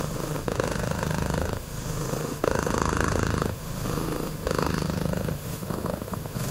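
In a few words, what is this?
cat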